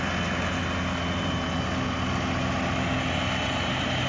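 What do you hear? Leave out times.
John Deere tractor's diesel engine running steadily while pulling a New Holland mower-conditioner that is cutting grass, with a steady high whine over the engine. The sound grows slowly louder as the machine comes closer.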